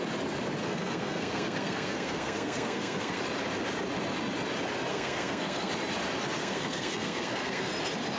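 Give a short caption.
Freight cars rolling past close by: a loud, steady noise of steel wheels running over the rails, unbroken throughout.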